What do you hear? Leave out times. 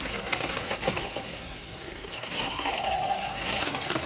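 Ski edges scraping and carving on hard-packed snow as giant-slalom racers turn past, heard as several swelling rushing scrapes.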